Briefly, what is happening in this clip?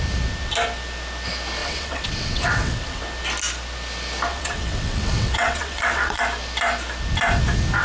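Sharp metal clicks from the brass trip lever assembly of a pop-up sink drain and its nut as it is tightened with an adjustable wrench.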